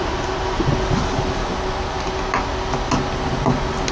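Small hard clicks as holder clips are fitted to hold the replacement LCD screen in a resin printer: three sharp clicks about half a second apart, over a faint steady hum.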